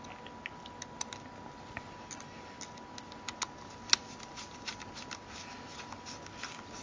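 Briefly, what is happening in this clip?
Small scattered clicks and ticks of a precision screwdriver tip and tiny screws against a mobile phone's case as the last two screws are driven in by hand.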